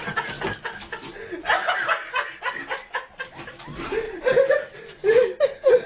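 A person laughing in short chuckles, mixed with repeated knocking and rattling as a cat rummages among bottles in a cupboard.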